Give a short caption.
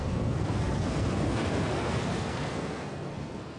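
Sea surf.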